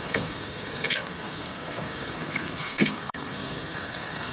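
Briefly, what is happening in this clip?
Insects buzzing in steady high-pitched tones.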